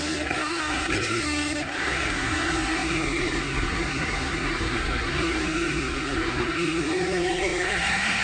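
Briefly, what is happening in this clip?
2008 Yamaha R6's inline-four engine running through an Akrapovic exhaust, heard from the rider's seat.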